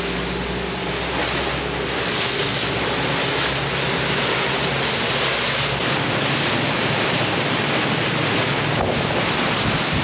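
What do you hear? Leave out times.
Pilot boat running at speed: the rush of its bow wave and spray and heavy wind buffeting on the microphone, over a steady low engine drone.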